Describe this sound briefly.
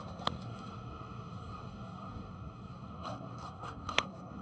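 Knife slicing a green bell pepper on a plastic cutting board: a few sharp clicks as the blade meets the board.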